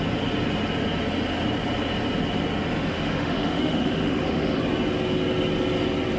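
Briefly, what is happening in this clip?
Fendt 924 Vario's six-cylinder diesel engine running steadily at about 1750 rpm, heard from inside the cab, under load while pulling a deep soil loosener.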